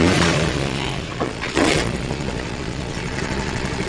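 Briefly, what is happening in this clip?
Honda Beat FI scooter's single-cylinder four-stroke engine idling steadily just after starting, after its oil-fouled CVT has been serviced and new seals fitted.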